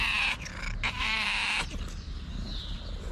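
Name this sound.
cat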